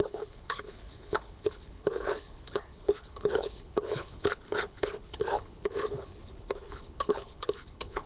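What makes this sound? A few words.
stirring pot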